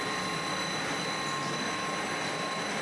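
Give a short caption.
Loud, steady machine-shop running noise: an even hiss and hum with several thin, steady high-pitched whines.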